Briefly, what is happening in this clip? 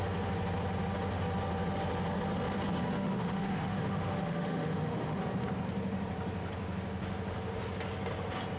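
EMD GP7 diesel-electric locomotive's two-stroke engine running steadily as it approaches, growing louder as it nears.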